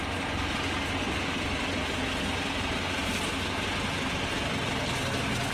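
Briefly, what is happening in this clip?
Police bus engine idling with a steady low rumble.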